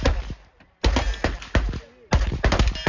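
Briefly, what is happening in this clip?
Canik TTI Combat 9mm pistol being fired in rapid strings of shots, with short pauses between strings.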